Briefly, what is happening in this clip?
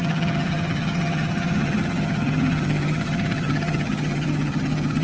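Kubota RT120 walking tractor's single-cylinder diesel engine running steadily under load as its cage wheels churn through paddy mud, fading gradually as it moves away.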